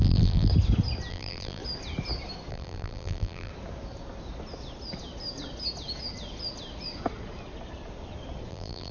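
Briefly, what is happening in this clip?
Small songbirds singing, long runs of quick, high, repeated notes.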